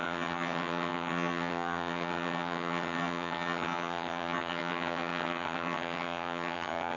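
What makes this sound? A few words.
fire truck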